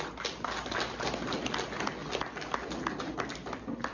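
Audience applauding: a dense patter of many hands clapping together.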